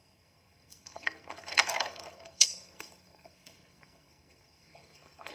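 Water splashing and sloshing in a plastic basin as a hand moves plastic toys through it, with a few sharp clicks. It comes in two bouts: about a second in, and again near the end.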